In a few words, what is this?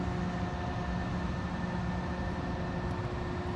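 camera shutter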